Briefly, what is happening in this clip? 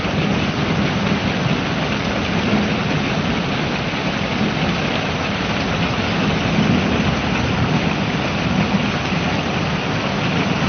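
Heavy rain pouring steadily, a dense even hiss, with muddy floodwater running across the ground.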